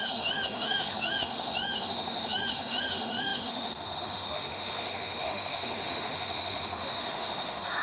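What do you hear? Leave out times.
Dusk wildlife chorus: a steady high insect drone with a low background chorus.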